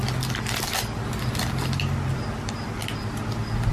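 Small patterned plastic wrapper bag from an LOL Surprise doll crinkling and crackling in a child's fingers as she picks it open, in scattered small crackles over a low steady hum.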